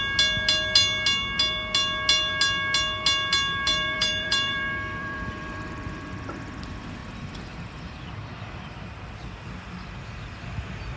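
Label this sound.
crossing bell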